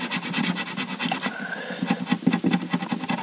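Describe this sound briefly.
Felt-tip marker scribbling on tape in quick, short scratchy strokes.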